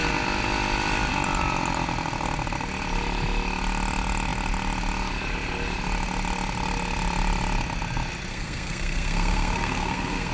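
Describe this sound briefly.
Small off-road engine running under throttle, heard from a helmet-mounted camera.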